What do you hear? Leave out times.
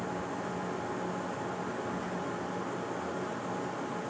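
CNC drawing machine running as it moves a fountain pen over paper: a steady mechanical hum from its motors with several constant tones, broken by an occasional sharp click.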